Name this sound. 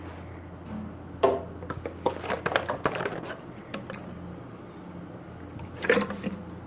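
clicks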